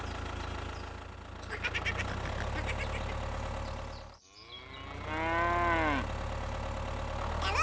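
Cow mooing once, a long call rising then falling in pitch about five and a half seconds in, followed by a shorter, higher call about seven and a half seconds in, over a steady low engine drone. A quick run of ticking comes about one and a half seconds in.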